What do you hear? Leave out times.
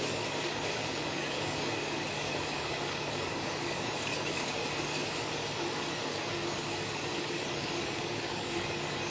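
Cap inspection machine and surrounding factory machinery running.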